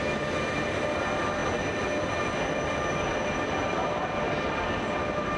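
ÖBB Nightjet sleeping and couchette cars rolling past a platform, a steady rumble of wheels on rail with a few steady high-pitched tones over it.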